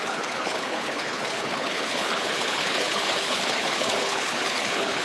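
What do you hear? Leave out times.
H0-scale model trains running on the layout's track, a steady rolling rattle of small wheels on rails over the background noise of an exhibition hall.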